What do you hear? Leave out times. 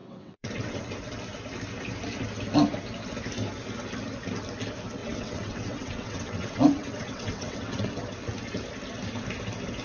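Water running steadily into a bathtub with a continuous rush.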